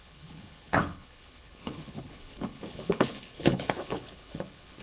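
Handling noise: a string of irregular knocks and clicks, with one sharp knock about a second in and a quick cluster of them in the middle, like things being moved about at a lectern near the microphone.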